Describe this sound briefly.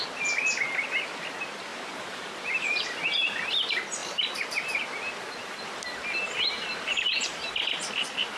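Small waterfall running steadily over rocks.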